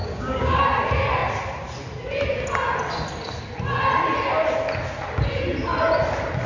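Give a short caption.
Basketball dribbled on a hardwood gym floor.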